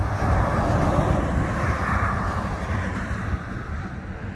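A vehicle passing: a rushing noise that swells to a peak about two seconds in and then fades, with wind buffeting the microphone.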